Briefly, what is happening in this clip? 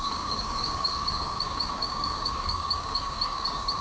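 Crickets chirping in a steady, rapidly pulsing chorus over a steady lower drone, with short lower trilling calls now and then and soft low rumbles at times.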